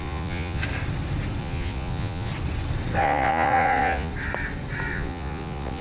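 Kitten meowing: one long, loud meow about two and a half seconds in, then a few short, higher mews.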